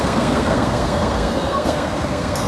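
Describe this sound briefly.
Freight train of autorack cars passing close by at speed: a continuous loud rush of steel wheels on rail, with a steady ringing tone running through it.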